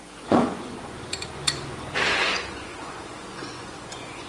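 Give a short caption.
Steel spoon clicking and scraping lightly against a ceramic rice bowl as stir-fry and rice are scooped.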